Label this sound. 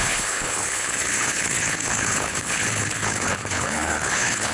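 chainsaw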